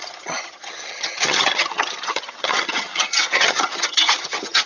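A buck and a doe rabbit scuffling and scrabbling on the wooden floor of a hutch, with a hand among them: a rapid, irregular run of claw scratches, knocks and rustles on the boards.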